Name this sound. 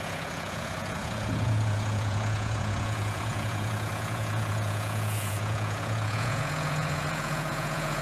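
diesel truck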